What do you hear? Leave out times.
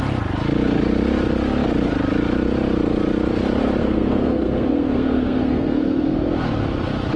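KTM 690 Enduro's single-cylinder engine running under way, its note rising and falling with the throttle and dipping briefly a few times.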